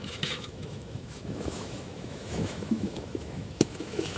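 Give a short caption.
Live snakehead fish squirming and slapping wetly against each other in a pot, with faint irregular patter and a few sharper knocks.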